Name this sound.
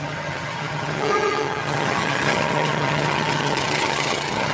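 train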